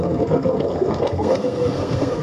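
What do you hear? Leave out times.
Scuba diver breathing through a regulator underwater.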